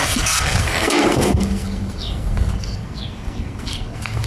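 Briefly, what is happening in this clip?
Plastic wrap crinkling and rustling as it is pulled off a newly unboxed tankless water heater, with a few sharp knocks from handling the packing.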